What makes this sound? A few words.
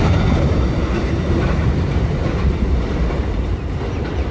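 freight train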